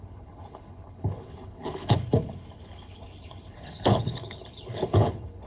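A series of about five dull thumps and knocks, the loudest a close pair about one and a half seconds in and another about three and a half seconds in, with birds chirping faintly.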